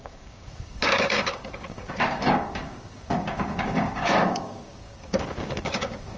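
Folded metal tri-fold motorcycle-ramp panels rattling and clanking in several short bursts as they are handled and shifted, with one sharper knock about four seconds in.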